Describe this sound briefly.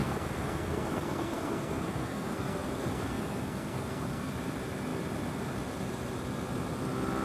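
Suzuki SV650S V-twin engine running at road speed, largely buried in wind rush on the microphone.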